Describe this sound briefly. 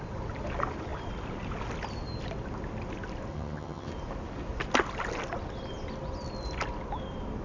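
Canoe paddling.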